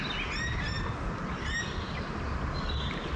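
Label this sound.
bird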